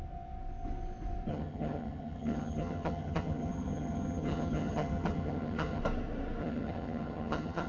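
Electric train passing over a level crossing, its wheels clacking over the rail joints in a run of sharp clicks, with the crossing's warning signal sounding a steady tone throughout.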